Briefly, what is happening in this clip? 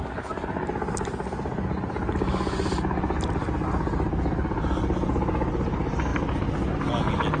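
Low-flying aircraft passing overhead.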